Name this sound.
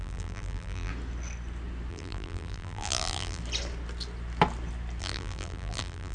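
chewing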